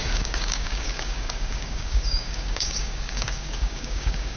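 Forest ambience: a few short, high bird chirps over scattered light ticks and crackles and a steady low rumble.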